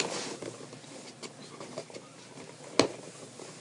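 Fingers picking and pulling at tape on a plastic toy blister package: a brief crinkling rustle, light scratching and scattered small clicks, with one sharp click about three seconds in.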